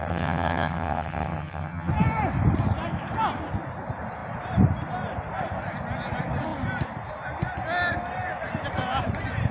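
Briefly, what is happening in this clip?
Indistinct shouts and calls of footballers overlapping across several pitches, with occasional short thuds of a football being kicked.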